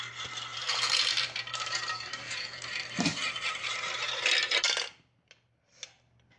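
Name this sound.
marbles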